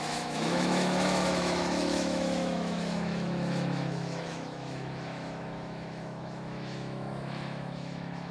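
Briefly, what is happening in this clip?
Moki 250 five-cylinder radial engine of a 40%-scale SU-31 aerobatic model aeroplane running in flight, its pitch and loudness rising and falling as the plane manoeuvres.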